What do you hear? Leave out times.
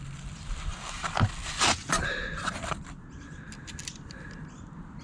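Cardboard box and plastic packaging rustling.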